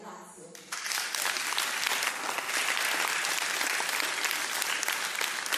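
Audience and performers applauding, many hands clapping; the applause breaks out suddenly about half a second in as a speech ends, and holds steady and loud.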